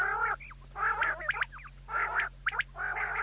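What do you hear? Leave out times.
Quail calls repeating in quick bursts: some short and sharp, others longer and harsh, over a steady low hum.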